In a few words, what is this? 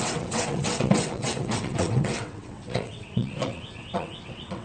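ratchet wrench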